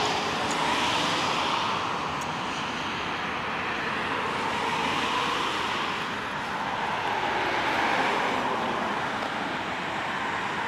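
Street traffic noise: vehicles passing, the sound swelling and fading every few seconds.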